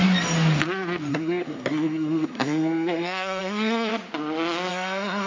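Citroën DS3 rally car's engine revving hard as it passes on a gravel stage, the pitch climbing and dropping again and again with quick gear changes and throttle lifts. The engine note dies away briefly near the end.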